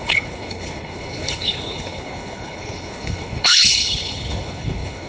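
Blue monk parakeet (quaker parrot) giving a few soft short chirps, then one loud, sharp squawk about three and a half seconds in.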